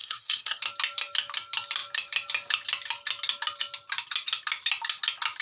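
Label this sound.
spoon and bowl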